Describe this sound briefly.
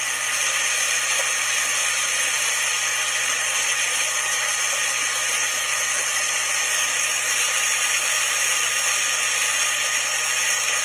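Magic Bullet blender motor running steadily, blending soaked almonds, dates and water into almond milk.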